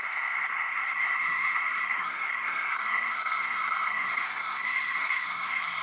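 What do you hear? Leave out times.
Hornby HM7000 sound decoder in a model Class 73 electro-diesel playing its electric-mode locomotive sound: a steady high whine from the decoder's small speaker.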